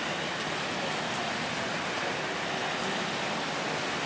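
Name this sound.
rain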